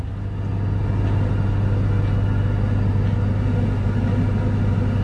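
Steady low mechanical hum with a faint even hiss, the constant background drone of a kitchen's machinery.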